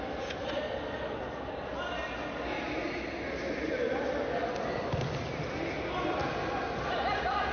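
Indistinct shouting from players and spectators, echoing in a large indoor hall, with a few thuds of a futsal ball being kicked and bouncing on the concrete court.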